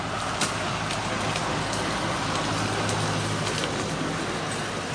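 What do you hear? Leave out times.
A few sharp strikes of a long-handled billhook blade hitting tree branches.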